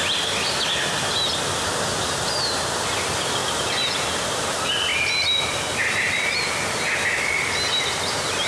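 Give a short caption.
Steady rush of a waterfall with birds singing over it, a mix of short high chirps and a few held whistles.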